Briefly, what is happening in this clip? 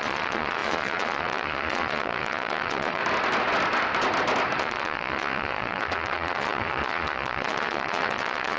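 A very long string of pagara firecrackers going off in a dense, unbroken crackle of rapid bangs.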